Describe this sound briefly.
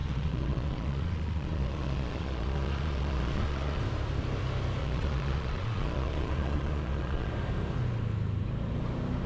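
Honda Click 125i scooter's single-cylinder engine running steadily at low speed in slow traffic, with road noise from the wet pavement.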